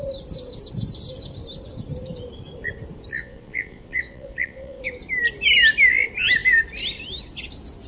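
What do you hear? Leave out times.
Birds chirping: many short, high calls in quick runs and trills.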